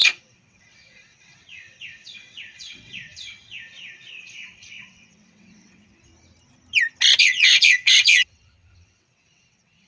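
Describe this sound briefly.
Common mynas calling in loud bouts of rapid chattering, repeated high notes, with a softer run of notes between bouts.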